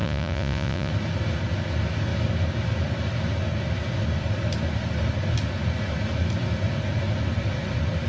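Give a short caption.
Steady rumbling and bubbling of water at a rolling boil in a wok of pork spareribs on a gas burner.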